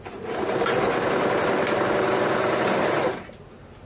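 Serger (overlocker) stitching a sleeve onto a shirt: it starts just after the opening, runs steadily at speed for about three seconds, and stops suddenly.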